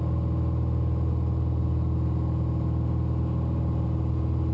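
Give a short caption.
Light single-engine airplane's piston engine and propeller droning steadily, heard inside the cabin.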